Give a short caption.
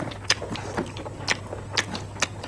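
Close-miked eating sounds: two people chewing and smacking their lips over rice, curry and fried chicken, with many sharp wet mouth clicks.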